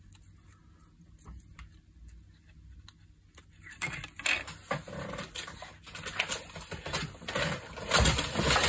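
Hand handling of a small circuit board and its wiring: a few faint clicks at first, then from about halfway a busy run of clicks, rubs and taps as a small plastic wire connector is pushed into its socket and the board is set down, loudest near the end.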